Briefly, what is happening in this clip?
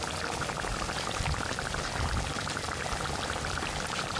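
Fish curry simmering in a metal kadai on a gas stove: a steady patter of small bubbles popping in the gravy.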